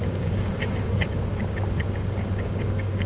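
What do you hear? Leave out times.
Newborn kitten suckling at a nursing bottle's nipple.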